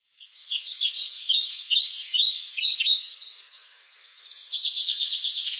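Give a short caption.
Birdsong: a run of quick, high chirps that slide downward.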